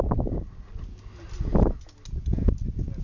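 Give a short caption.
Instant dome tent being handled: its fabric rustling and crinkling, with repeated low thumps as the folded tent and its frame are moved about.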